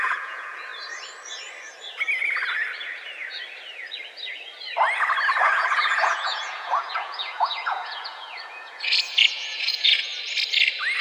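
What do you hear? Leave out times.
Several songbirds singing.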